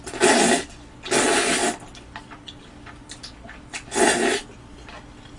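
Three short slurps as cup noodles in cheese sauce are sucked in from a paper cup, with faint small clicks between them.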